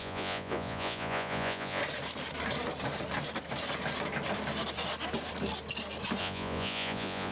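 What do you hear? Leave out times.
Volvo EC210B crawler excavator tracking up a loose gravel slope: its steel tracks grinding and crunching over gravel and stones with many small clinks, over the steady hum of its diesel engine.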